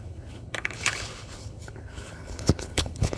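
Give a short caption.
Handling and movement noise as the camera is brought down under a van: scattered small clicks, knocks and scrapes over a low wind rumble.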